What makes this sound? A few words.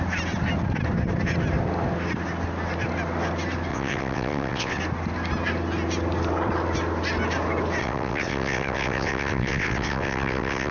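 geese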